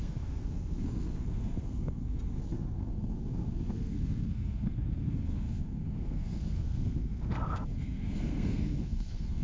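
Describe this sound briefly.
Steady wind rumble buffeting an action camera's microphone in flight under a tandem paraglider.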